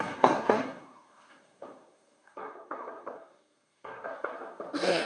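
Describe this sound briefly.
Rapid knocking on a door in three bursts, the first the loudest.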